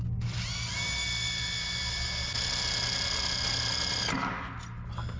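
Cordless drill/driver driving a screw into a hardwood deck board: a steady motor whine starting about half a second in, getting louder around the halfway point, then cutting off with a short knock as the screw seats.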